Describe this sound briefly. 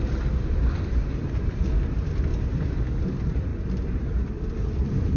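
A car on the move, its engine and tyre noise making a steady low rumble.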